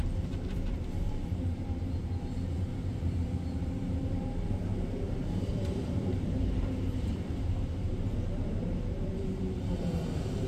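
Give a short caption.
Sany 305 excavator's diesel engine running steadily under working load, heard as a heavy low rumble, its pitch bending up and down a few times.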